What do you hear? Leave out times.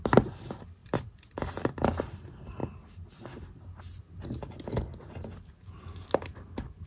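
A plastic action figure, the Hasbro Power Rangers Lightning Collection Omega Ranger, being handled while its limbs are posed: scattered light clicks and knocks of the plastic and rubbing of fingers on it.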